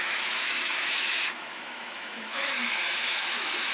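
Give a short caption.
Two long blows of breath onto hot ramen noodles held up on chopsticks, cooling them before eating.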